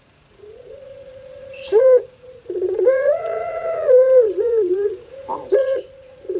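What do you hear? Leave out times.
Female puter (Barbary dove) cooing in a rhythmic series.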